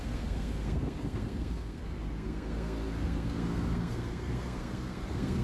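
Bus engine running with a low, steady drone while riding, heard from inside the moving bus, with wind buffeting the microphone.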